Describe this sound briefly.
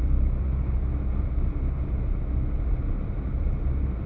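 Suzuki Alto driving along a road, heard from inside the cabin: a steady rumble of engine and tyre noise, strongest in the low end.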